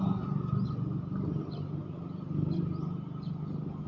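Low, steady rumble of road traffic, swelling briefly near the start and again a little past halfway, with a few faint bird chirps.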